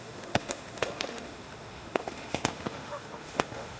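Fireworks going off: several sharp bangs and pops at irregular intervals, clustered in the first second and a half and spaced out after.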